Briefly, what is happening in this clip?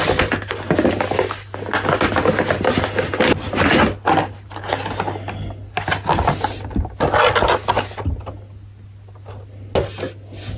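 Paper shopping bag rustling and crinkling as packaged items are pulled out of it.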